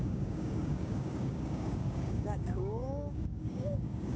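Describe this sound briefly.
Airliner cabin noise just after takeoff: a steady, loud, low rumble from the jet engines and airflow as the plane climbs.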